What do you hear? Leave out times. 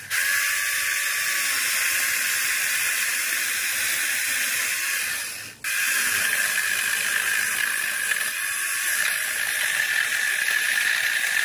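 Homemade electric chainsaw, a 775 DC motor driving a chain round a bar, running at speed and cutting through green branches and a log: a high, steady whine with the rasp of the chain in the wood. It breaks off briefly a few times.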